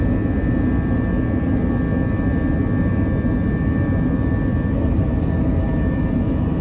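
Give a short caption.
Airbus A321's jet engines at high power during the takeoff roll, heard from inside the cabin: a loud, steady rumble with faint thin whines above it.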